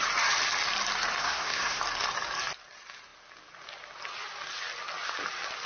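Wet garlic, ginger and onion paste sizzling as it hits hot mustard oil in a kadai: a loud crackling hiss that stops suddenly about two and a half seconds in, then a fainter sizzle that builds back near the end.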